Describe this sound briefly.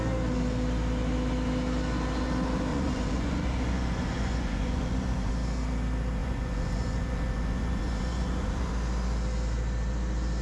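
Cat compact excavator's diesel engine running, heard from the operator's seat.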